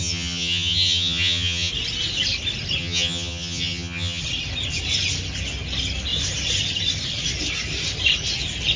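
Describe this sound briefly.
A large colony of budgerigars chattering and chirping all at once, a steady unbroken chorus of many birds.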